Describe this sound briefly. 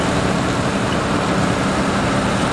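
Grimme Varitron 470 self-propelled potato harvester running steadily while lifting potatoes, its engine hum mixed with the noise of its digging and elevating machinery.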